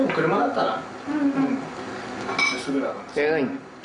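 Indistinct conversational voices of people talking at a table, coming and going in short phrases.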